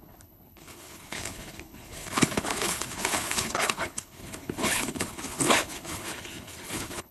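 Rustling and crinkling as cosmetic bags are handled and opened: clear plastic toiletry bag, padded fabric makeup bag and its tissue-paper stuffing. The rustling comes in irregular clusters and dies down near the end.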